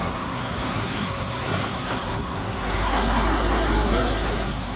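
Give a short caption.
Diesel engine of a preserved double-decker bus passing close by and pulling away.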